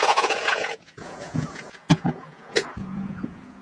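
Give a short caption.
Rotary drum grater shredding carrots.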